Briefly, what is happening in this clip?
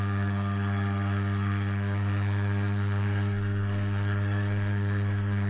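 Motor and propeller of a radio-controlled flying wing running at a steady speed: a loud, even drone, heard close up from a camera mounted on the wing.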